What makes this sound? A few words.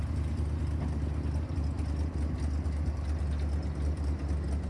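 truck engine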